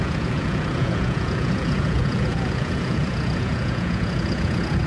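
Diesel farm tractors pulling rakes and balers driving slowly past in a row, their engines running with a steady low rumble.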